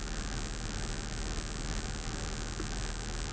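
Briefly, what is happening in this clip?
Steady low rumble of wind buffeting a ground-level camera microphone, with a thin constant high-pitched whine above it.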